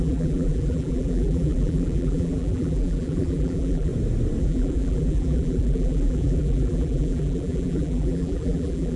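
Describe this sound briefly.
A loud, steady low rumble throughout.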